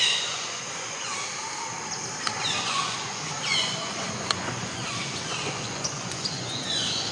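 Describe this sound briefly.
Outdoor forest ambience: a steady insect drone.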